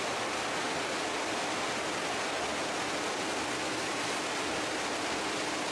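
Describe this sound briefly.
PET bottle recycling and washing machinery running: a steady, even rushing noise with a faint low hum underneath.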